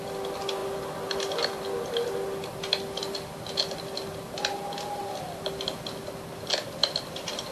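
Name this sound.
campfire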